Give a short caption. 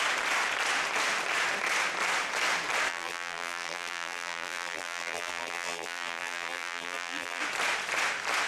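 Audience applauding.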